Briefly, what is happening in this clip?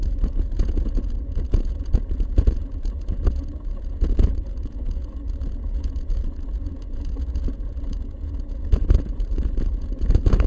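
Steady low wind rumble and jolting from an action camera carried along a rough dirt track, with knocks and rattles on the bumps.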